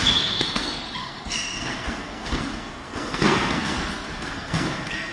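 Boxing gloves thudding on pads and bodies in kickboxing sparring, a handful of thuds spread a second or so apart, with short squeaks from sneakers on the mat.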